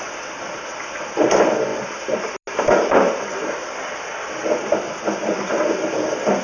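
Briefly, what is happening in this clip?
Sewer inspection camera and its push cable being pulled back through a cast iron drain.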